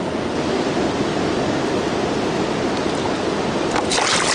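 Steady rushing of a shallow river close to the microphone, then loud, ragged splashing in the water from about three and a half seconds in.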